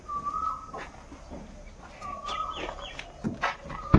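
A bird calls twice in the background, each time a short call that rises and then holds level. Near the end comes a couple of sharp clicks from the car's rear door handle being pulled.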